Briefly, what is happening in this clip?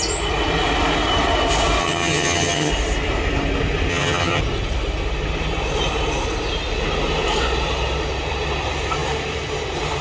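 Container freight train passing slowly over a railway bridge overhead.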